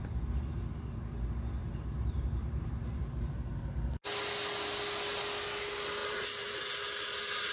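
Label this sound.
shop vac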